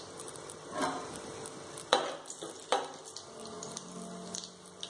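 Mustard seeds and urad dal sizzling in hot oil in a metal kadai, with many faint crackles as the seeds begin to pop. Three louder knocks come about one, two and three seconds in.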